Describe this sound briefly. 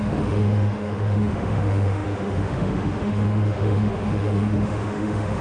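A Grasshopper zero-turn riding mower's engine running steadily at working speed with the blades engaged, cutting tall grass. A deep, even engine hum sits under the rush of the cutting deck, with only small rises and dips in level.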